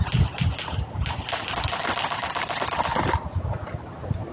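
Airsoft electric gun firing a full-auto burst: a fast, even string of sharp clicks, about a dozen a second, lasting about two seconds, with a few single clicks before it.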